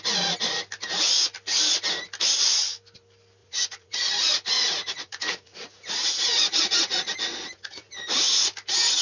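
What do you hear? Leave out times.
Cordless drill running in a string of short bursts as it works into the wooden jig block, with a crackling, clicking whir.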